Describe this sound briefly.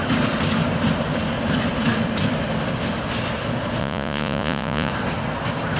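ChME3 diesel shunting locomotive running light, its six-cylinder diesel engine running steadily while the wheels click over rail joints. It grows slightly quieter as it moves away.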